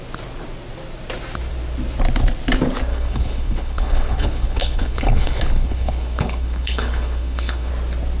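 Scattered light clicks, crackles and knocks of someone moving about and handling the camera in a debris-strewn attic room. The loudest knocks come about four and a half seconds in, over a low steady hum that starts about one and a half seconds in.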